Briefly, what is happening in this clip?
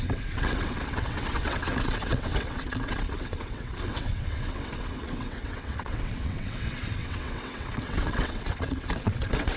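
Mountain bike descending a dirt trail: knobby tyres rolling over dirt, rocks and dry leaves, with the bike's chain and frame rattling over bumps in constant clatter. Wind buffets the action-camera microphone with a low rumble.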